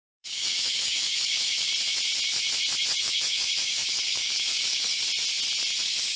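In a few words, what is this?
cicada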